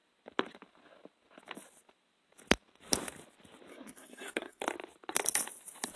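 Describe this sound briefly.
Irregular bursts of rustling and scraping with a few sharp clicks, as a kitten clambers about in a black plastic microwave dish among loose papers. No meowing.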